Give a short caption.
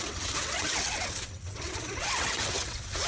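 Electric RC rock crawler crawling over rocks and dry leaves.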